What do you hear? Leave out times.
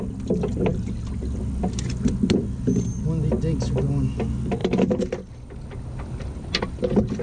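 Boat motor running steadily at idle.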